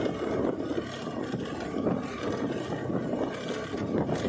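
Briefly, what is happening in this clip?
Motorcycle on the move: wind buffeting the rider's microphone over a steady engine note.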